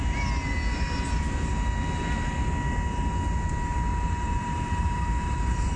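Steady roar of a jet airliner's turbofan engines and airflow heard from inside the passenger cabin, with a steady high whine holding one pitch above it.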